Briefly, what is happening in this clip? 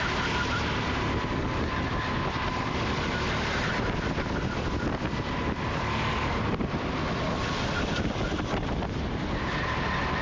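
Sodi RT10 go-kart engine heard from the driver's seat while racing, its pitch rising and falling with throttle through the corners, with wind noise on the microphone.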